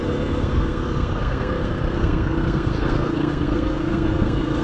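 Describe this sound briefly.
KTM 350 EXC-F single-cylinder four-stroke dirt bike engine running under way, its pitch rising and falling several times as the throttle is opened and closed.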